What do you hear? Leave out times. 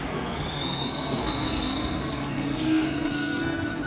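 R62A New York subway train pulling into the station.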